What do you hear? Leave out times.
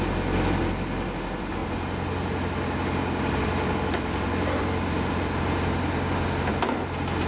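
A gillnet fishing boat's engine running with a steady low hum that shifts in pitch a few times, with scattered knocks and clatter from the net handling on deck.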